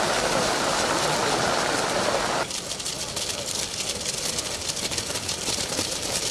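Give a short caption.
Rain falling.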